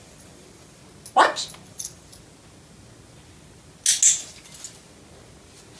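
A handheld dog-training clicker clicked about three and a half seconds in: two sharp, quick clicks a fraction of a second apart, marking the puppy's eye contact.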